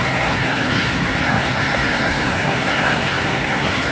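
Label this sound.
tap water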